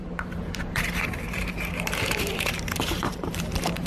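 Pink plastic gashapon capsule clicking and popping open, then the crinkle of the thin plastic bag around the figure inside as it is handled, with another sharp click near the end.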